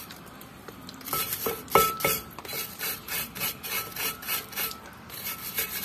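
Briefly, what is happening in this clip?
A hand-held brush scrubbing the rusty, greasy drum-brake backing plate and wheel cylinder of an Isuzu Elf under poured water, in quick repeated rasping strokes.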